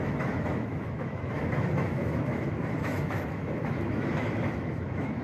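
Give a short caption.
Passenger train coaches running at speed over a steel truss railway bridge, heard from an open coach door. Wheels rumble and clatter on the rails, with a steady high ring over it all.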